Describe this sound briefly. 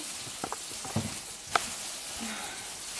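Thin plastic shopping bag rustling and crinkling as hands work inside it, with a few sharp crackles.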